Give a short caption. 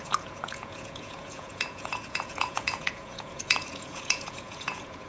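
Wooden chopsticks stirring and knocking against a glass bowl as slime gel is mixed, making many light, irregular clicks and clinks.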